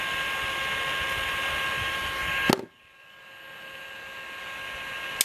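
Small DC motor spinning a vaned plastic rotor in a cup of water, a steady whine over a rushing noise. About three seconds in a click cuts the rushing noise sharply, and it slowly builds back while the whine carries on; another click comes near the end.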